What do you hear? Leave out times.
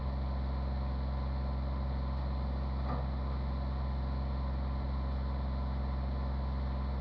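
Kubota compact tractor's diesel engine running steadily.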